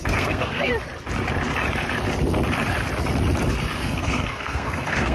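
Wind buffeting the microphone and mountain bike tyres rolling over a dry dirt trail on a fast descent, a steady rushing noise with irregular bumps.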